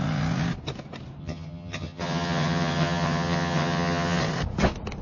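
Small gasoline engine of a walk-behind trencher running steadily while cutting through turf. It drops away for about a second and a half near the start, with a few sharp clicks, then runs again and breaks off with more clicks shortly before the end.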